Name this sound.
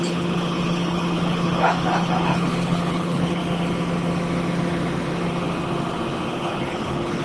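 excavator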